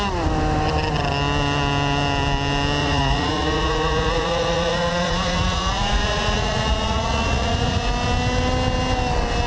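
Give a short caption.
Onboard sound of a racing kart's two-stroke engine at full race pace. The pitch climbs steadily along each straight and drops sharply under braking into each corner, several times over.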